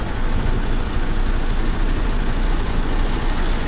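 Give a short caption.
Swap-body truck's diesel engine pulling away slowly.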